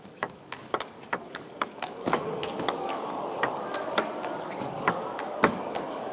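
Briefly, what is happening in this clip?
Table tennis rally.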